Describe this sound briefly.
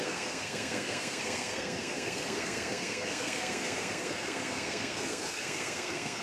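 Water blasting out of an open dam flood gate and crashing into the churning river below: a steady, loud rush of water.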